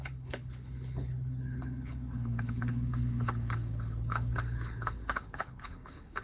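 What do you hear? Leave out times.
A stick stirring paint in a plastic cup, clicking rapidly against the sides in several quick runs.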